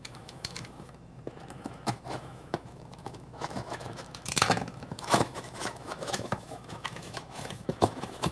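Packing tape being slit and peeled off a cardboard box and the flaps pulled open: faint scattered clicks and rasping tears, loudest about four and a half seconds in and again near the end.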